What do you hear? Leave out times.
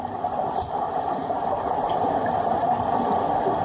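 Muffled underwater sound of a swimming pool picked up by a submerged camera: a steady rushing hum, broken by a few dull thumps.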